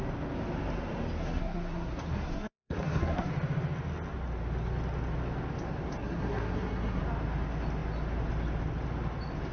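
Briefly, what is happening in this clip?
Interior sound on the upper deck of a Scania N94UD double-decker bus under way: steady diesel engine hum and road noise.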